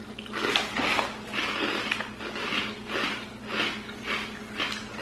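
Chewing of thin, very crispy chocolate chip cookie biscuits: a dry crunch about twice a second.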